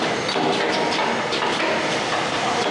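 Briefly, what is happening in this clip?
Clothes peg assembling machine running: a dense, steady mechanical clatter, its vibratory bowl feeders rattling parts along over a continuous hiss.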